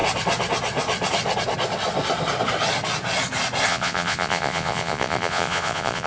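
Soft pastel stick scraping over sanded pastel paper in quick, even back-and-forth strokes, a steady rasping of several strokes a second.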